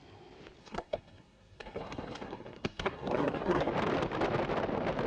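Fight-scene soundtrack: a few sharp clacks, then from a little past halfway a loud, continuous rushing noise with more clacks over it.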